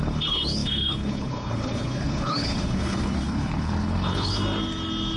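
Scooter engine running steadily while riding, with two short horn beeps about half a second in and a longer horn blast near the end.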